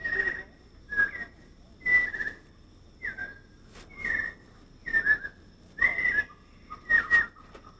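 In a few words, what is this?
animal call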